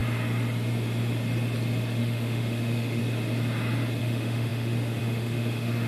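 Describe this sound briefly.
Steady low machine hum with a faint hiss, unchanging throughout, like an appliance or fan running in the room.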